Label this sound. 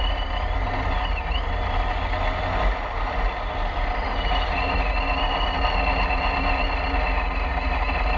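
car engine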